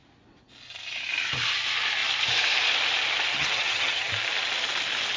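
Wild salmon fillet sizzling in hot oil in a nonstick frying pan: the sizzle starts about a second in as the fish goes into the pan, builds quickly and then holds steady, with a few soft knocks of the spatula.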